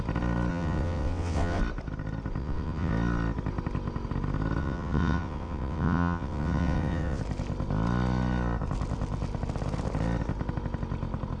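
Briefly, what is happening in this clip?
A vehicle engine revving up and falling back over and over.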